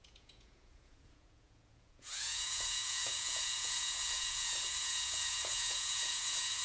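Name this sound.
toy motor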